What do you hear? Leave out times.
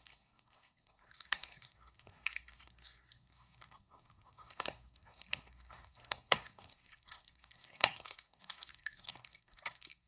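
Serval chewing and tearing at a raw chicken wing held in a hand.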